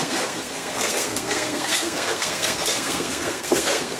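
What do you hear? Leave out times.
Latex modelling balloons squeaking and rubbing against each other as they are twisted and bent into a large balloon sculpture. The squeaks and crackles run almost without a break.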